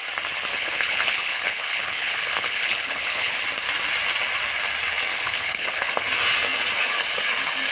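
Raw shrimp sizzling steadily in hot mustard oil in a kadai, a loud even hiss flecked with small crackles. A spatula stirs them toward the end.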